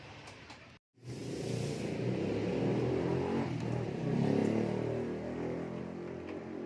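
A motor vehicle engine running loudly, cutting in suddenly about a second in after a brief silent gap.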